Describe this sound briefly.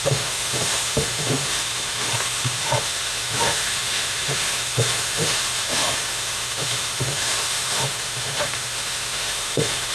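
Ground-beef siopao filling sizzling in a pan while a utensil stirs it.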